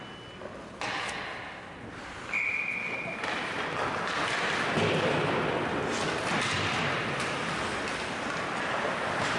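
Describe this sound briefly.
Ice rink sound during an ice hockey game.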